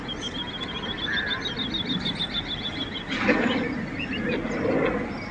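Birds calling: a rapid trill of high repeated notes lasting about three seconds, with scattered short high chirps, over a low outdoor rumble. A brief rush of noise comes a little past halfway.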